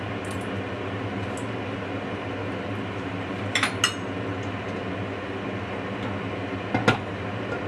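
A metal spoon clinks against a cooking pan a few times: two quick clinks about three and a half seconds in, then a few more near the end, over a steady hum.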